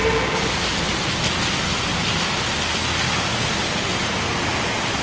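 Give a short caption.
Electric trolley bus moving off on a wet street.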